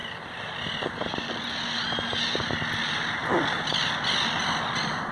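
A colony of monk parakeets (caturritas) chattering and squawking in eucalyptus trees, many short shrill calls overlapping, over a steady rushing background.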